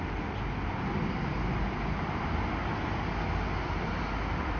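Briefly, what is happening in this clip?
Road traffic noise: a steady rumble and hiss.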